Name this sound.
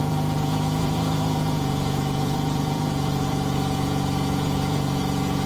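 car engine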